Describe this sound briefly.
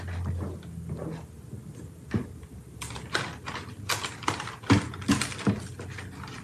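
Silicone spatula scraping and knocking against a stainless steel mixer bowl as stiff egg-white batter is pushed out into a loaf pan.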